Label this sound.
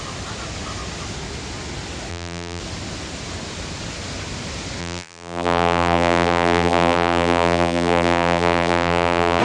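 waterfall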